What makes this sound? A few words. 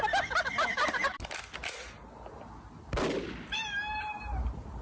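cat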